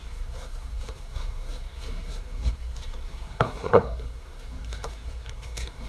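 A screwdriver turning a small screw out of a plastic bicycle LED tail light: faint scraping and small clicks, with a couple of sharper knocks about two and a half and three and a half seconds in as the tool is handled and laid on the wooden table.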